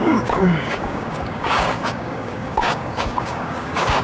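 Tennis ball struck with rackets during a serve-and-volley rally: three sharp pocks, the loudest a little under three seconds in.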